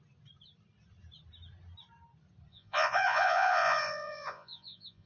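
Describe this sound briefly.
Newly hatched native chicks peeping: runs of short, high, falling chirps.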